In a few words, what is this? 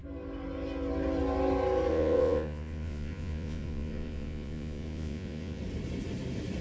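train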